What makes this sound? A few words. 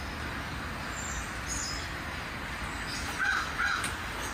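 crow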